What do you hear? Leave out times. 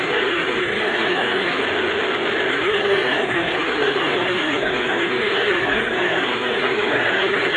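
A 1:16 radio-controlled Tiger I tank model driving, its drive motors, gearboxes and tracks running as a steady mechanical noise.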